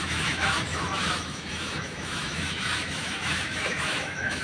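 Whiteboard eraser wiping marker off a whiteboard: a series of faint, uneven rubbing strokes.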